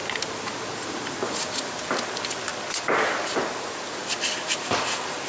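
Light clicks and handling noises of a compression tester's gauge being fitted onto its hose in a spark plug hole, with one sharp click about three seconds in followed by a brief scrape, and a few smaller clicks later.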